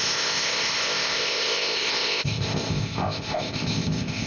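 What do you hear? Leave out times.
Handheld angle grinder running steadily against a leaf-spring steel blade, a steady whine with grinding hiss.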